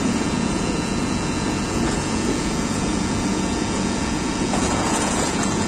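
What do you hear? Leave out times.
Light-rail train standing at a station platform: a steady hum and rumble from the train and station.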